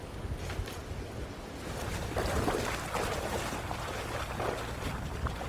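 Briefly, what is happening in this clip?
Sea surf washing over a rocky shore, with wind buffeting the microphone as a low rumble.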